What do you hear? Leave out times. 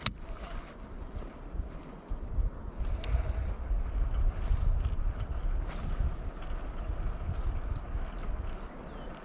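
Wind noise on the microphone, a low uneven rumble.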